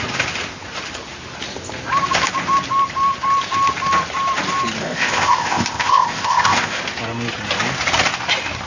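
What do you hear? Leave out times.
Zebra doves (perkutut) singing in aviary cages: rapid runs of short, staccato cooing notes at a steady pitch.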